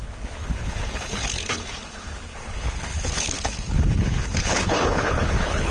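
Mountain bikes climbing a dirt trail and riding past close by, tyres rolling over dirt with a few sharp clicks, under a steady rumble of wind on the microphone. It grows louder from about three and a half seconds in as the nearest rider comes alongside.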